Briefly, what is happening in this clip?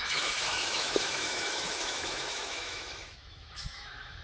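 Marinated chicken frying in hot oil in a pan.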